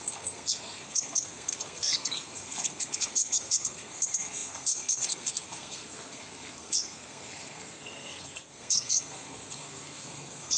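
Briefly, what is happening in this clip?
Caged konin (brown-throated sunbird) singing: irregular bursts of short, high-pitched chirps run together into rapid chattering runs, with brief pauses between bursts.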